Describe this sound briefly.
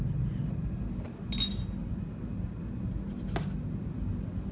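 A watercolour brush dabbing and scrubbing on paper and in a metal palette tin, with small scattered ticks.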